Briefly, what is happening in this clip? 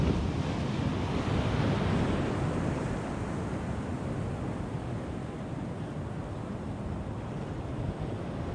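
Ocean surf breaking and washing over a rocky shoreline, with wind buffeting the microphone.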